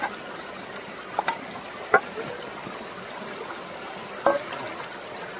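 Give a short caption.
Brook water trickling steadily, with scattered short knocks and splashes as a cooking pot is scrubbed clean with a branch in the stream.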